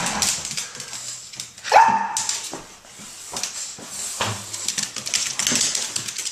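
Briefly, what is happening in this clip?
Small affenpinscher / Brussels griffon dog playing.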